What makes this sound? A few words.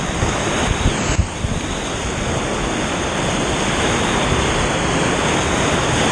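river rapids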